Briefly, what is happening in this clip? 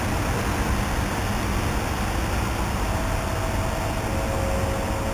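Freight train rolling through the station on a far track: a steady, even rumble and rail noise from its wagons.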